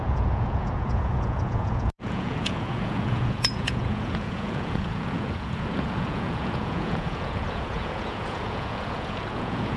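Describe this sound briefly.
Steady outdoor noise of wind on the microphone and flowing river water over a riffle.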